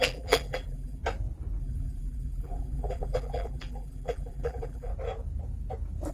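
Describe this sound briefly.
Scattered light metal clinks and clicks of hand tools and fittings being worked in an engine bay as an oil filter adapter is turned into position.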